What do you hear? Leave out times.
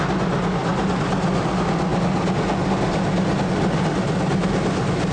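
German class 01 two-cylinder steam locomotive 01 066 working hard up a steep gradient, its exhaust beating in a fast, steady rhythm. It grows louder as it approaches.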